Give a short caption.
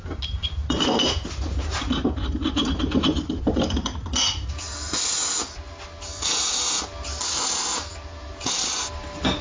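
Metalworking sounds in turn.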